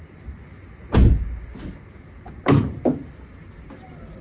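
Two heavy thumps from a car body, about a second and a half apart, as the bonnet is released and opened.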